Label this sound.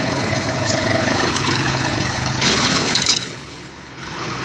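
motor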